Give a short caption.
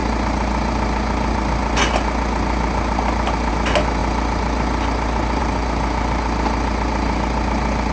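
Steady mechanical hum as a van's side-door wheelchair platform lift unfolds and lowers.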